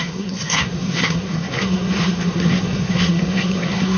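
Crunchy corn tortilla chips being chewed, an uneven run of crisp crunches with a steady low hum underneath.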